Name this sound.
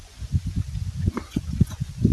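wind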